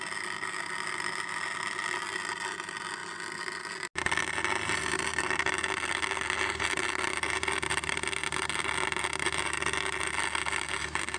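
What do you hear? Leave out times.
Gasless MIG welder turned all the way up, its arc crackling steadily while welding inside a Nissan 350Z limited-slip differential to lock it solid.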